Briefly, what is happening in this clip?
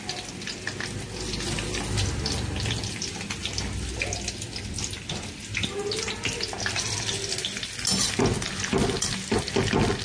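Capsicum pieces sizzling in hot oil in an aluminium kadai, with a slotted steel spatula scraping and clicking against the pan as they are stirred. The sizzle grows steadily louder as the pan heats.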